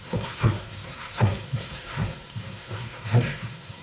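Knife chopping guanciale on a wooden cutting board: a run of uneven knocks, about two a second, with a few louder strokes.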